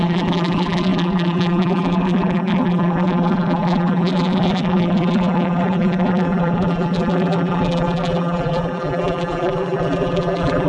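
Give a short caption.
Diesel switcher locomotive engines running with a steady low drone as the switchers move a string of freight cars past.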